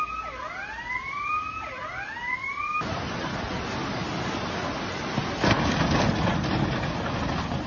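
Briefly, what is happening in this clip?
A siren sounding a run of about five quick rising sweeps over faint background noise.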